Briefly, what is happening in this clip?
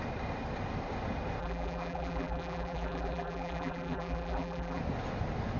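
Class 56 diesel locomotive 56097 approaching slowly.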